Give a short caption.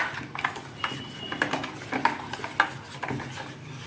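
Steel spoon stirring and scraping around a steel bowl of milk mixed with custard powder, with irregular clinks against the bowl's sides. The custard powder is being mixed into cold milk to break up lumps before cooking.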